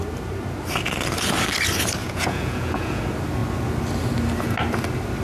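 A sheet of paper rustling as it is handled and spread open, in short crackles between about one and two and a half seconds in, then a single sharp tick near the end.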